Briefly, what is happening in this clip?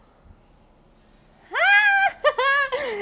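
A woman's high-pitched squeals of delight.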